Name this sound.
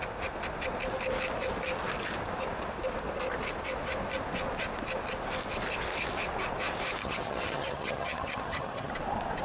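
animal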